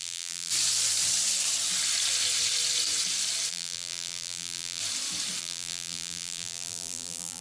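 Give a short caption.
Beef fillet searing in a hot frying pan in olive oil and butter.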